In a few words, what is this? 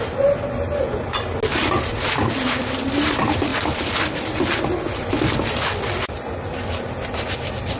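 knife chopping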